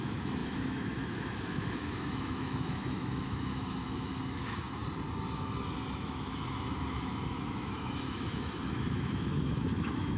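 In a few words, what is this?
excavator engine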